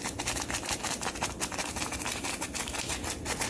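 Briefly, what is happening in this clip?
Wooden spoon stirring thick cornmeal and banana wheat porridge in a pot.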